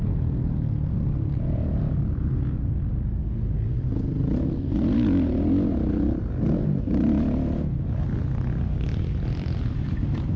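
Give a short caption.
Motocross dirt bike engine revving up and down over and over as it is ridden hard around the track.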